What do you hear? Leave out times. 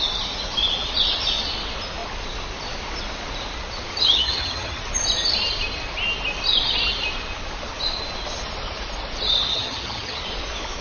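Nature ambience: birds chirping in short, scattered high calls over a steady background hiss.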